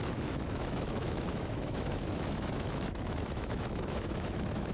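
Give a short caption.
Kawasaki VN1600 Mean Streak V-twin motorcycle running at a steady cruising speed, its engine mixed into heavy wind rush on the bike-mounted camera's microphone. The sound stays steady and loud throughout.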